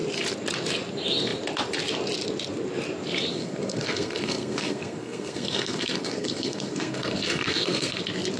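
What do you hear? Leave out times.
Soaked, mushy Asepso bar soap being squeezed and crushed in lathered hands: irregular wet squishes and crackling of soft soap and foam, with a few louder squelches.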